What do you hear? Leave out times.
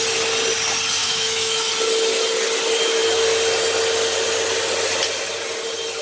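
Hoover Elite Rewind bagless upright vacuum cleaner running steadily with its motor whine.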